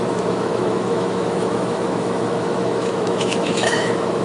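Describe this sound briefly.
Steady low hum, like a fan or appliance, with a few light clicks and taps from a small metal tin being handled.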